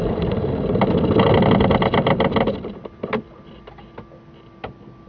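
Cessna 172 engine idling, then running in uneven pulses and stopping about two and a half seconds in as it is shut down. Afterwards a few sharp clicks and a faint steady hum remain.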